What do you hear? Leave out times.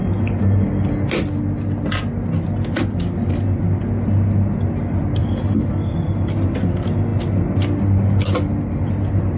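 Irregular clicks and light knocks, about ten in all, from PE plastic rattan strands and weaving tools being handled during basket weaving, over a steady low hum.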